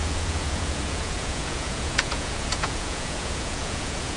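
Steady microphone hiss with a low hum, and two quick pairs of computer mouse clicks a little over two seconds in.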